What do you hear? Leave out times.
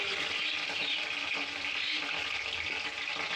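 Rice-flour-battered water lily (shapla) fritters deep-frying in hot oil in a karai, a steady crackling sizzle.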